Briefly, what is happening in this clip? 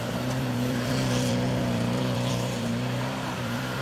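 A Land Rover Defender's 300Tdi four-cylinder turbodiesel held at high revs as the truck spins circles on loose gravel, with a hiss of gravel and dirt spraying from the spinning tyres.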